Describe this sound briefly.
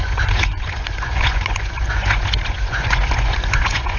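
Dishwasher wash cycle heard from inside the tub: water jets from the turning spray arm spattering against the walls and racks over a steady low rumble, with many sharp drips and taps scattered through it.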